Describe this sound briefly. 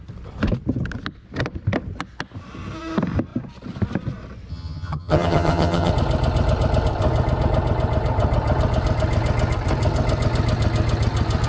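Scattered knocks and clatter.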